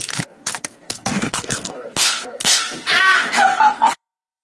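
A string of small sharp snaps from a Kit Kat bar being unwrapped and broken. Then two loud hand slaps about half a second apart, about two seconds in, followed by a voice crying out.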